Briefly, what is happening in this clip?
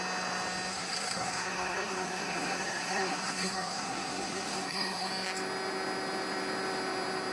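Brushless electric motor and propeller of an RC foam model plane running at cruise throttle: a steady buzzing drone over rushing air noise, its pitch shifting slightly now and then.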